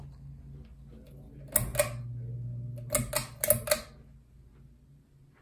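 Hampton Bay San Marino ceiling fan's motor humming as the fan starts up. Two sharp clicks come about one and a half seconds in, then a louder hum for about a second, then four more clicks in quick succession.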